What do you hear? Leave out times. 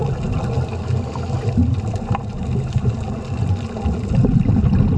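Scuba regulator breathing recorded underwater.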